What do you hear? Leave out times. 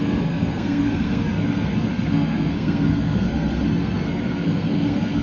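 A steady, low mechanical rumble with a faint hum running through it, even throughout with no clear rises, falls or clatter.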